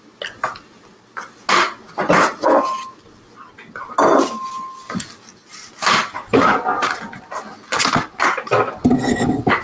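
Irregular clattering and knocks of hard objects, several a second, starting about one and a half seconds in; two of the knocks leave a brief ringing tone.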